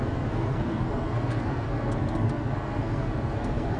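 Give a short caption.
Steady road noise of a car at highway speed, heard from inside the cabin: tyre and engine drone.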